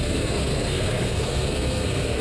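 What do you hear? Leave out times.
Steady flight-deck noise of an Airbus A320 in flight, a dense low rumble of airflow and engines that holds even throughout.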